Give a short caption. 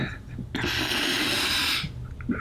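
A man breathing heavily: a few short breaths.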